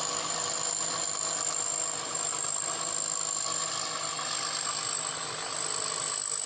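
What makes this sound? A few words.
rice harvester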